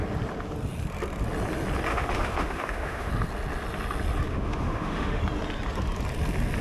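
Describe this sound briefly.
Cube Stereo SL140 mountain bike rolling fast down a gravel trail.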